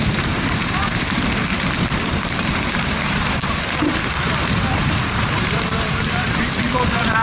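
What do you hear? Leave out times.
Large brushwood bonfire burning.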